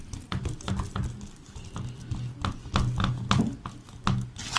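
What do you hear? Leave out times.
Hands pressing and patting soft poğaça dough out flat in a metal pan: a run of soft, sticky pats and slaps, over a faint steady low hum.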